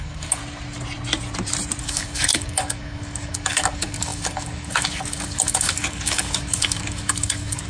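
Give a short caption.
Hand work on a coolant hose at the thermostat housing: a spring hose clamp being handled and the rubber hose worked off, heard as scattered metallic clicks, rattles and scrapes over a steady hum.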